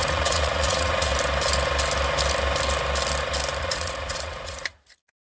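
Film projector running: a steady mechanical clatter of about five beats a second over a constant whir, stopping abruptly about five seconds in.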